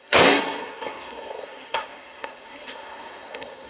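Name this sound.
rifle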